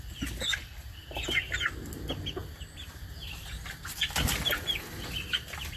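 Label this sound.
chicken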